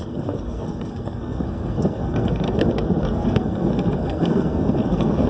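Inside a 4x4 truck's cab on a bumpy dirt trail: a steady low rumble of engine and tyres, with frequent light rattles and knocks from the body as it rides over the ruts. The rumble grows a little louder about two seconds in.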